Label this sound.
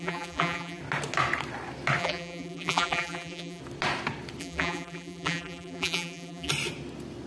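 stirring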